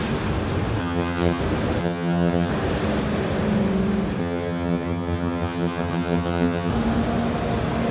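TGV Réseau double-unit high-speed train pulling out slowly past the platform: loud, steady running noise with a low hum through it, the hum standing out more in the second half as the coupled middle power cars draw near.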